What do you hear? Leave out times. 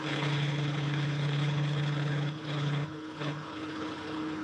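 Bridgeport-type milling machine spinning a very small end mill at high speed, cutting welded-up cast aluminium on a motorcycle engine case. Under a steady motor hum, the cut grows louder and harsher in stretches.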